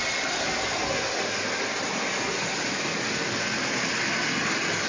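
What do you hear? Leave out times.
H0 model railcar on an old Märklin 3025 motor chassis running on old Märklin metal track: a steady whirr of the AC motor and gears with the rattle of the wheels on the rails.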